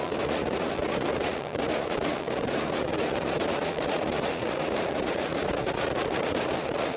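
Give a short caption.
Fireworks display: a loud, rapid barrage of bursting shells.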